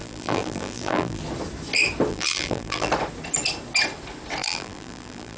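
Brass tip being unscrewed from an acetylene/air torch handle: a run of small irregular metal clicks and scrapes from the threads and fitting, with a few ringing metallic clinks, the sharpest just before four and a half seconds in as the tip comes free.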